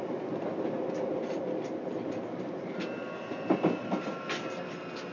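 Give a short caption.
Running sound heard inside a JR Kyushu 303 series motor car: wheels on rail with a few sharp rail-joint clicks.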